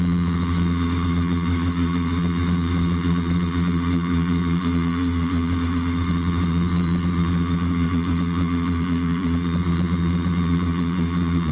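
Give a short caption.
Multicopter's electric motors and propellers heard up close from a camera on board: a loud, steady whirring drone whose pitch wavers slightly as the craft holds its hover.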